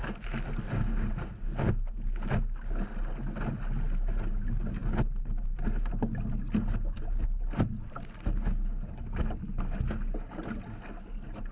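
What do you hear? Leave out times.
Wind buffeting the microphone aboard a small Optimist sailing dinghy moving fast, with a low rumble and water slapping and splashing against the hull in frequent irregular knocks.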